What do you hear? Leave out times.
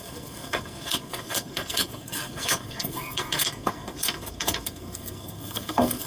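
Sharp wooden knocks as split bamboo slats are handled and fixed into a bamboo wall frame.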